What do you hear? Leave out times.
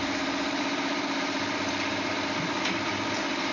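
Electric tyre-changer machine running: its turntable motor hums in stretches, cutting in and out as the foot pedal is worked, over a steady machine drone, with a few sharp metallic clicks.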